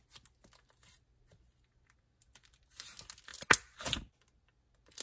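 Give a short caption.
Hands pressing, kneading and stretching a black butter slime, giving irregular sticky crackles and pops with a few short quiet pauses.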